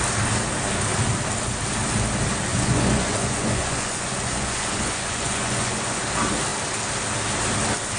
almost distant storm soundscape with rain, São Sebastião da Grama - SP, Brasil - almost distant storm soundscape with rain
This soundscape archive is supported by Projeto Café Gato-Mourisco – an eco-activism project host by Associação Embaúba and sponsors by our coffee brand that’s goals offer free biodiversity audiovisual content.